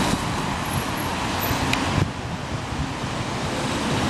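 Road traffic on a wet street: car tyres hissing over wet tarmac with engines passing, an engine hum building again near the end as more vehicles approach.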